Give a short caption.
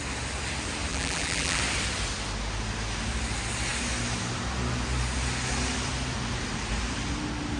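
City street traffic noise on a wet road.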